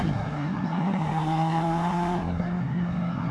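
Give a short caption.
2008 Subaru Impreza WRX STi's turbocharged flat-four engine, breathing through an SPT cat-back exhaust, accelerating through the gears in two runs. The pitch climbs steadily and drops sharply at each upshift, with a steady cruise between the runs.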